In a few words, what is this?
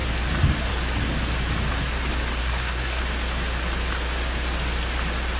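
thunderstorm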